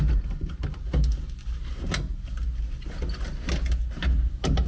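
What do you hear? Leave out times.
Irregular clicks, taps and rustling as hands shift wires and plastic connectors against the sheet-metal cabinet of an electric air handler, over a steady low rumble.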